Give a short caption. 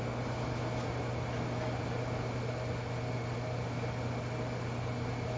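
Potter's wheel motor running at a steady speed: a constant hum with a few fixed higher tones over it.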